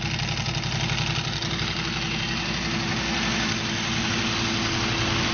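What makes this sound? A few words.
motorcycle engine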